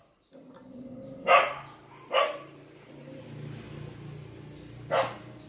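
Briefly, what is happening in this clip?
A dog barking: four short, loud barks, irregularly spaced.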